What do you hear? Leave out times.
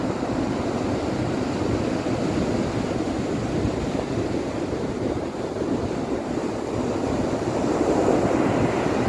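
Ocean surf breaking and washing up the beach.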